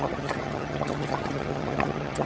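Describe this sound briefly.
Tomato and beef-broth braising liquid bubbling at a boil in an enamelled Dutch oven, with small pops and splashes as beef shanks are pushed around in it with silicone tongs.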